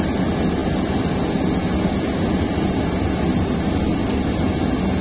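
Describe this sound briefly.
Cabin noise of a single-engine turboprop on the ground, a steady engine and propeller drone heard from inside.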